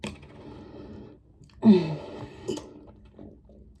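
Closed-mouth chewing of a chocolate-covered strawberry, with wet mouth clicks and a short falling 'mm' about two seconds in.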